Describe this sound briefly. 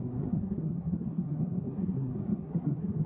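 Steady cabin noise of a jet airliner in flight, heard by a window over the wing: engine and airflow noise as an even low rumble that does not change.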